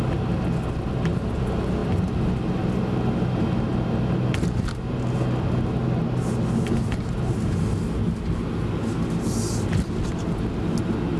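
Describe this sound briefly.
Car engine and tyre noise heard from inside the cabin while driving, a steady low drone with a few brief faint hissing swells.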